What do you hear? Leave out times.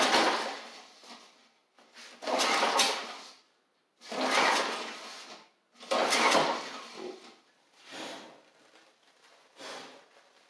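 Tecumseh engine on a Snapper Hi Vac push mower being pull-started by its recoil starter.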